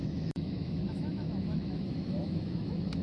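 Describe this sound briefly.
Steady low drone inside a jet airliner's cabin on the ground, from the engines and air-conditioning, with indistinct passenger voices in the background.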